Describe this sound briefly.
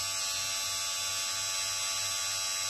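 OVLUX LX 9905 cordless hair clipper running steadily: a faint, even motor hum with a regular low pulsing, measured at about 47 decibels.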